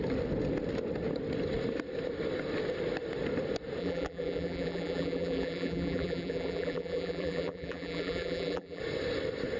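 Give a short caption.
Antares rocket at lift-off, heard close to the pad.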